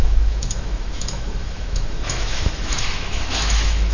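Computer mouse clicking: a few sharp clicks in close pairs in the first second and a half, then soft hissing noise.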